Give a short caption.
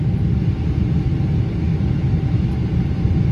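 Steady in-flight cabin noise of a Boeing 777 heard from a window seat over the wing: the low rush of airflow and jet engines, with a steady hum tone running through it.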